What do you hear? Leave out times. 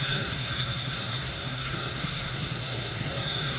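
Syma S39H XL fixed-pitch RC helicopter in flight: a steady whir from the rotor blades under a high whine from the electric motors.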